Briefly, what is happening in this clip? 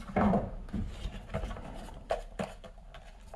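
Cardboard box parts being handled: a few short scrapes and taps of cardboard.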